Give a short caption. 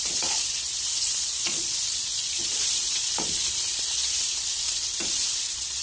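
Sliced onion and green chile sizzling in hot oil in a non-stick frying pan over medium heat, a steady high hiss.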